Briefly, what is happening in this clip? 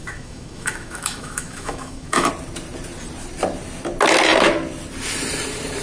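Bosch 103-piece drill and screwdriver bit set being handled in its hard plastic case: scattered clicks and knocks of metal bits against the plastic.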